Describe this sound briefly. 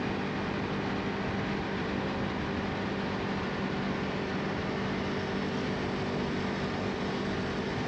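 Ducati Multistrada V2S's 937 cc Testastretta V-twin running at steady revs while cruising, mixed with a steady rush of wind noise.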